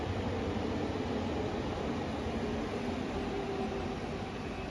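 A train running past: a loud, steady noise with a faint hum in it.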